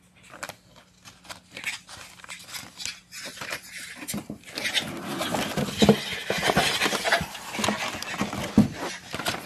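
Hands handling toy packaging: scattered light clicks and paper handling, then from about halfway a dense rustling and crinkling of a plastic bag and cardboard with sharp clicks and knocks as the box is rummaged through.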